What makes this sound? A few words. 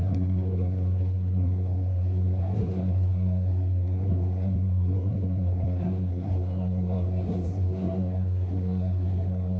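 airplane engine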